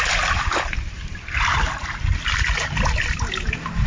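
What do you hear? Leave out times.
Water splashing and draining as a bamboo-framed push net is lifted out of a shallow pond and its catch of weeds and twigs is sorted.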